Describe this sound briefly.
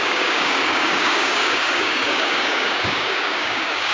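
Sea surf breaking and washing up a sandy beach.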